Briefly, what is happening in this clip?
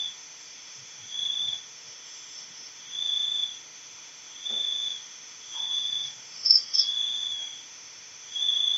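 Insect chirping, a cricket-like call.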